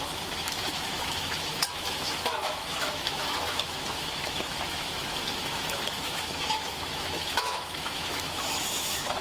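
Tempura frying in a deep fryer: hot oil sizzling and crackling steadily as batter is ladled into perforated metal ring molds, with a few light metal clicks.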